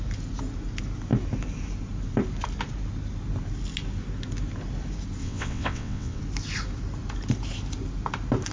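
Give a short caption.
PVC electrical tape being pulled off its roll and wound around a USB cable's plug end: scattered crackles and ticks.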